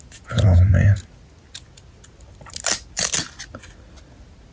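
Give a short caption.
Glossy trading cards handled between fingers: a few soft clicks and taps.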